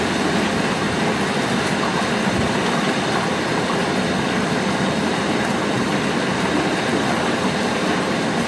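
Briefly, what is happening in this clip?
Steady rain falling on shingle rooftops, an even hiss.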